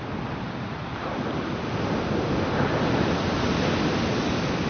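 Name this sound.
ocean waves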